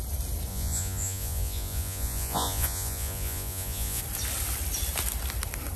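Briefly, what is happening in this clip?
Outdoor ambience dominated by a steady low rumble of wind on the microphone, with a few faint rustles and light knocks from movement in long dry grass.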